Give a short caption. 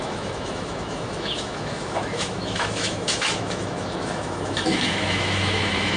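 A few sharp clicks.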